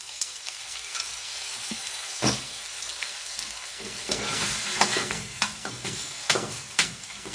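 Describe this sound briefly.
Shredded potato pancake sizzling in oil in a nonstick frying pan.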